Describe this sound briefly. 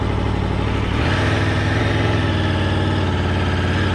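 Aprilia Tuono V4's V4 engine pulling away from a stop and running steadily through a turn, ridden gently to break in the new engine.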